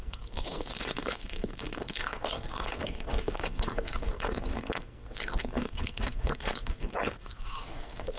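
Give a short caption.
Close-miked chewing of soft layered crepe cake: a quick, uneven run of small mouth clicks and smacks.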